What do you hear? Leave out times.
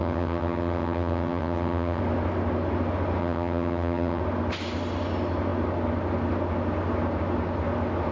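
New Mexico Rail Runner Express passenger train rolling past.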